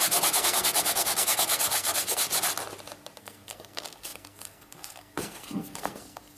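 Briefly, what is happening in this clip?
Rapid back-and-forth rubbing on glued paper-covered cardboard.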